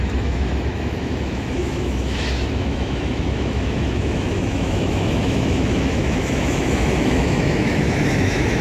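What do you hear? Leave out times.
Freight train of autorack cars rolling past with a steady rumble and clatter of steel wheels on rail.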